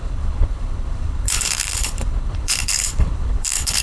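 A chrome steel socket clicking onto and off the square drive of a 1/2-inch drive quick-release ratchet, with its release button pressed: a sharp metallic snap and rattle about one and a half seconds in, then two shorter metallic clicking rattles.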